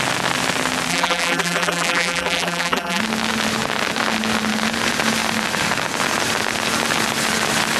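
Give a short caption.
Freezing rain and sleet falling, a steady hiss over everything. Underneath.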